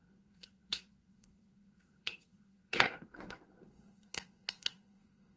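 Sharp plastic clicks of Copic alcohol markers being handled, capped and uncapped while markers are swapped: a handful of separate clicks, with a short clatter of several knocks about two and a half seconds in.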